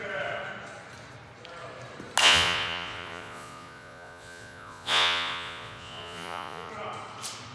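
Baseball bat striking a pitched ball twice, about two and a half seconds apart; each hit is a sharp crack with a brief high ringing tone that dies away.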